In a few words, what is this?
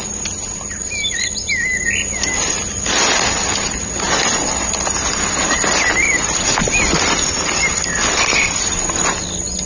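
footsteps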